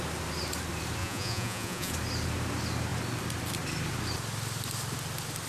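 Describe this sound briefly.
Leafy plant stems being snapped and cut by hand: scattered sharp snaps and crackles.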